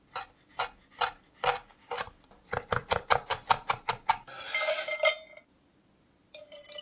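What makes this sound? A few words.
sizzling pan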